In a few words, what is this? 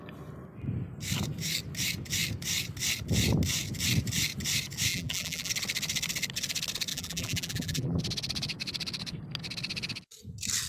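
wire brush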